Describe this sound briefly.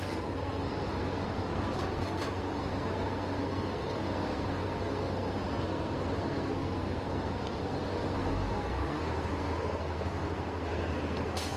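Fire apparatus engines running steadily while pumping water, a constant low rumble under a wide rushing noise from the fire and the hose streams.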